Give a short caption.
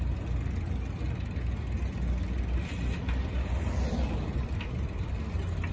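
Steady city street traffic ambience heard from a moving bicycle: a constant low rumble under a wash of street noise.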